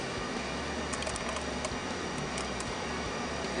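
A large shop fan running steadily: an even rush of air over a constant low hum, with a few light clicks.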